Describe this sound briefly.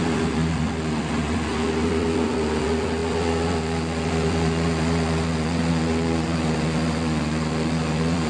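Cessna 172's piston engine and propeller heard from inside the cabin, running loud and steady at takeoff power through the takeoff roll and the climb-out.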